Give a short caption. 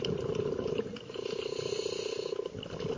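Scuba diver breathing through a regulator underwater, muffled through the camera housing.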